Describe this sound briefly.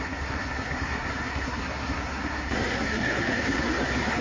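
Mercedes-Benz Unimog truck's diesel engine running steadily under load while the truck tries to climb a steep, muddy slope.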